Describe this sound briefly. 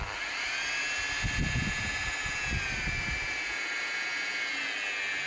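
Corded rotary polisher running against a plastic headlight lens, polishing out the haze.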